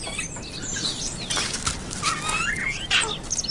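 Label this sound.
animal calls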